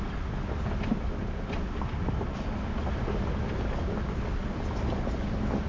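Wind buffeting the microphone over the steady low rumble of a Ford Bronco driving along a road.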